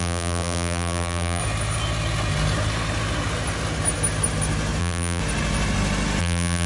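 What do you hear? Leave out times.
Heavy diesel engines of a bulldozer and dump trucks running steadily at an even pitch, with a few small knocks.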